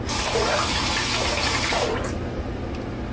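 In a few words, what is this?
water tap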